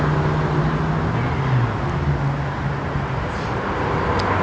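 Steady low engine hum over outdoor background noise, with a faint click near the end.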